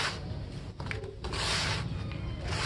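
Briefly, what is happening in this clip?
Hands crumbling and rubbing dry red dirt in a tub.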